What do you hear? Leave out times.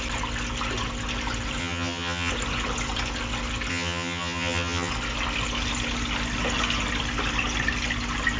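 Water trickling steadily in a soft-shell crab holding tray, over a steady low hum.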